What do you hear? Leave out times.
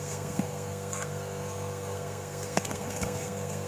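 Hands crumbling and squishing baking soda shots soaked in cola: faint, scattered crunches and wet squishes over a steady electrical hum.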